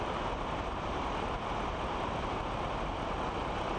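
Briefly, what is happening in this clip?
Weight-shift microlight trike in cruise flight: a steady, loud rush of wind over an outside-mounted camera microphone, mixed with the drone of the engine and pusher propeller.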